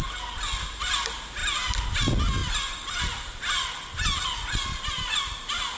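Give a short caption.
A flock of gulls calling overhead at night, many short harsh calls repeating and overlapping without pause.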